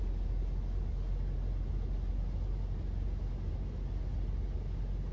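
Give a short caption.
Car driving slowly through floodwater, heard from inside the vehicle: a steady low engine and road drone.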